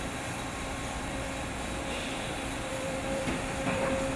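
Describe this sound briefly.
Factory machinery running steadily: a hiss with high whine tones and a low hum, which fits the pneumatic conveying of plastic pellets through metal tubes.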